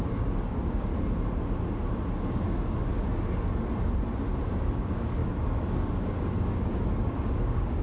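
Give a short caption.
Steady road and engine noise inside a car cruising at about 50 mph: a deep, even rumble of tyres and engine with a faint steady hum underneath.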